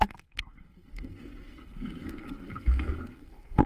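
Muffled water sloshing and gurgling around a camera held at and below the surface of shallow sea water, with a few sharp knocks, the loudest near the end.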